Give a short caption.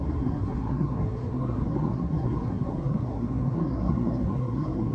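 Steady cabin noise of a Boeing 737 MAX 8 climbing after takeoff, heard from a window seat by the wing.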